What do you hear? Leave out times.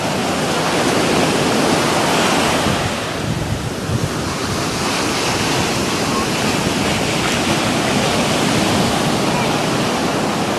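Ocean surf breaking and washing up a sandy shore in a continuous rush that swells and eases as each wave comes in.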